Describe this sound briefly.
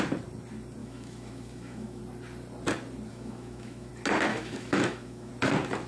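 A baby's hands slapping a plastic high-chair tray and knocking a bowl against it: about a dozen short, irregular knocks and thumps, some in quick pairs.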